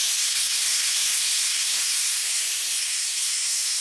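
A stovetop pressure cooker on high heat venting steam hard through its weighted pressure valve: a steady hiss that eases slightly over the seconds.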